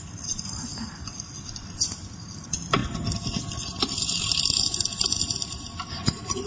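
Recording of air in 20,000-year-old ice expanding and escaping, heard through room loudspeakers: a fizzing crackle with scattered sharp pops, the loudest about three seconds in and again near six seconds.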